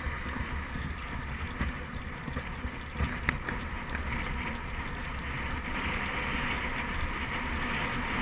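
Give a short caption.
Steady wind rush and road rumble picked up by a bicycle-mounted action camera while riding.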